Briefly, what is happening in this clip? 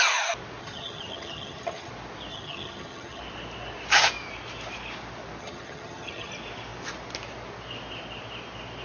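Electric miter saw running and cutting through cedar boards.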